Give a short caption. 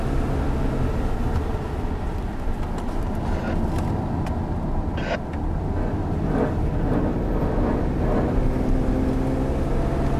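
Nissan Skyline drift car sliding through a bend.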